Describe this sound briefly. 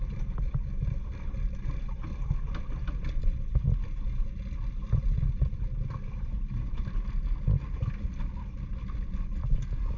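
Small open fishing boat at sea: a steady low rumble of wind and water against the hull with irregular knocks.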